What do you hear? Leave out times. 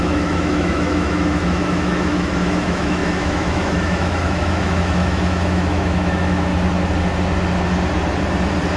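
Cruise ship engine-room machinery running, fuel separators and pumps among it: a loud, steady drone with several constant hum tones.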